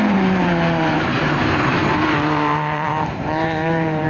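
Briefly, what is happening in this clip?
Citroën Saxo rally car's engine at full stage pace.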